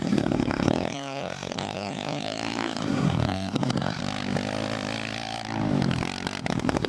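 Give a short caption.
Formula Student race car engine revving hard and easing off again and again as the car is driven around the cones.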